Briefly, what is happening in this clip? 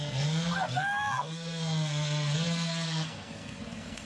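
Chainsaw running at high revs.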